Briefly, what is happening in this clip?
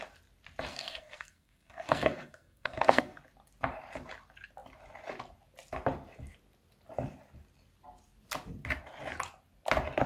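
Clear liquid pouring in a thin stream from a snipped plastic piping bag into a bowl of glue and colours.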